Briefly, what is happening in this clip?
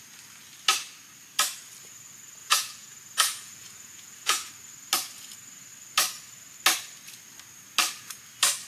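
Steady high-pitched insect drone.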